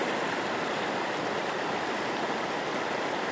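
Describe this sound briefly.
Shallow river rushing over rocks in small rapids: a steady, even rush of water.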